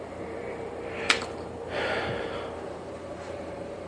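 A man's breathy exhale about two seconds in, after a single sharp click about a second in, over a faint steady hum.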